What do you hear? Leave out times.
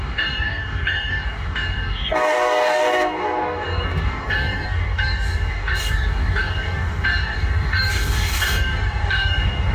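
Nathan K5LA five-chime horn on a Union Pacific SD70ACE T4 locomotive sounding three blasts.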